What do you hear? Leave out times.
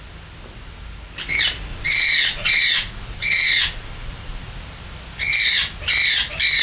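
Pet bird squawking loudly and repeatedly: short, harsh calls in bursts of one to four, set off by a cat sitting on the wall outside.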